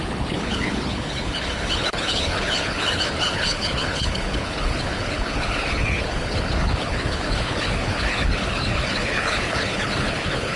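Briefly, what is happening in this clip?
Birds calling.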